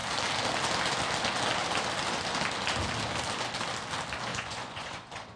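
Applause from a large seated audience: many hands clapping together, starting suddenly and dying away near the end.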